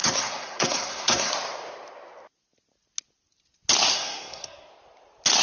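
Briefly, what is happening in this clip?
Beretta 92FS 9mm pistol being fired: a few light clicks first.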